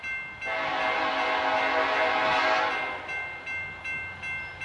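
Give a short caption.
Union Pacific diesel locomotive air horn blowing the grade-crossing signal: long, long, short.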